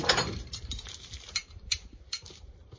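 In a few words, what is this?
chain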